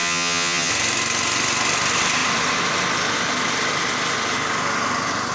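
Small engine running steadily, powering a sugarcane juice crusher.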